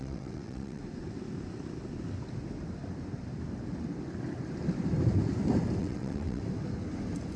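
Wind buffeting the microphone with waves washing on the shore, a steady low rumble that gusts louder a little past the middle.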